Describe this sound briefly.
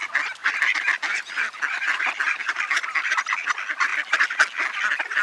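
A flock of mallard ducks quacking and calling together in a dense, continuous chatter.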